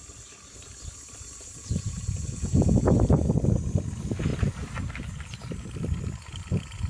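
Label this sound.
oil extractor pump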